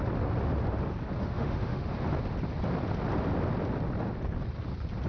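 Heavy wind buffeting on a helmet-mounted camera's microphone during a mountain-bike descent, a steady low rumble, with the rattle and crunch of tyres over the gravel dirt trail.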